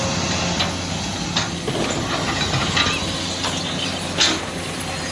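Excavator engine running steadily, with a low hum and occasional metallic clanks.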